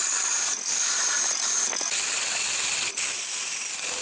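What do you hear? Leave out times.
A hand gouge cutting into a large log spinning on a big wood lathe: a continuous rough scraping hiss of shavings peeling off, broken by frequent short clicks and knocks as the tool bites.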